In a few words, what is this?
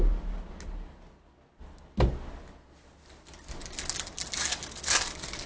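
card pack wrapper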